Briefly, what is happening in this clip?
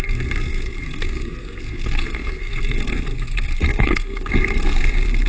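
Riding noise on a Xiaomi M365 Pro electric scooter in city traffic: a steady rumble of wind and road noise.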